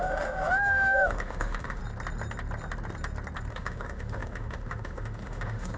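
A loud held cheering shout for about the first second, then a quick scatter of sharp clicks, the shutters of press cameras, over a steady low hum.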